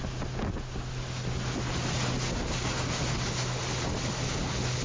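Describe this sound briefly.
Wind buffeting the microphone over a motorboat running on the river.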